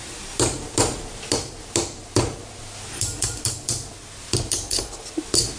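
Hammer tapping a spent .22 brass shell used as a rivet, flattening and setting it to hold the flatware piece together: about fifteen sharp, separate taps, spaced out at first, then in quicker runs.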